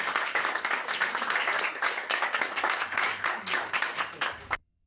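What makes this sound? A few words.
applause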